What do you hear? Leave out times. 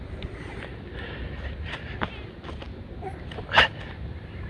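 Thuds and scuffs of a person doing a burpee with a push-up while wearing a 10 kg weight vest: hands and feet landing and jumping on a mat over concrete.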